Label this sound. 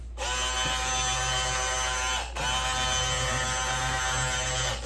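immersion blender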